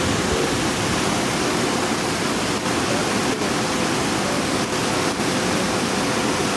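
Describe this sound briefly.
Raw wastewater gushing out of large pipe outlets into an open concrete channel, a steady rushing of churning water.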